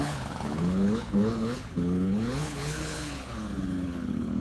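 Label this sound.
dirt bike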